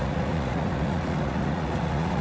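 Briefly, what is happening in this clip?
Kubota DC-105X rice combine harvester running steadily as it cuts and threshes rice: its diesel engine and machinery make one continuous drone.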